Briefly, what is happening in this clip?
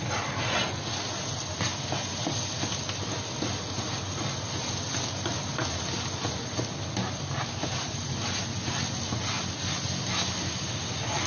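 Eggs sizzling in a frying pan while a spatula stirs and scrapes them, with scattered sharp clicks and taps of the spatula against the pan.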